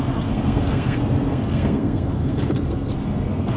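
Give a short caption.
Car cabin noise while driving on a wet, snowy highway: a steady low rumble of engine and tyres on the wet road.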